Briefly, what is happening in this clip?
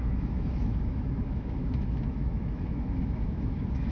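Car driving on a paved highway, heard from inside the cabin: a steady low road and engine rumble, with a few brief whooshes.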